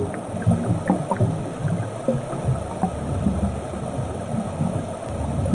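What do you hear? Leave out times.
Underwater ambience picked up by a submerged camera: a low, uneven rumbling wash of water noise with a few faint scattered ticks.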